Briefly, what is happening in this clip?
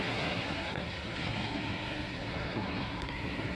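Sea surf breaking and washing up a sandy beach.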